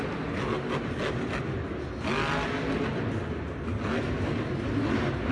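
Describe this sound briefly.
Monster truck engine revving hard as the truck drives.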